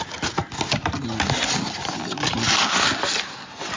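Cardboard Topps mega box being opened and handled by hand: an irregular run of scrapes, taps and rustles as the flaps and inner tray are pulled.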